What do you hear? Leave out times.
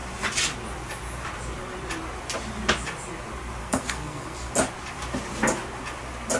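Light, sharp clicks and taps at an irregular pace, about ten in all, some in quick pairs, over a faint steady low hum.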